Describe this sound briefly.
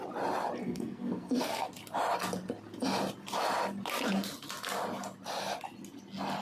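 Stranded copper wire and pliers being handled and worked at a breaker panel: irregular rustling, scraping and small clicks.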